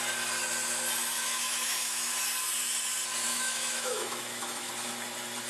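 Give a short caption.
Band saw running with a steady hum.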